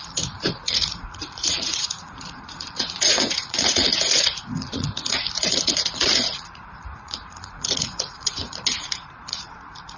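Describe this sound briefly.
Craft knife blade cutting into a bar of soap scored in a grid, with small cubes cracking off in quick crisp crunches.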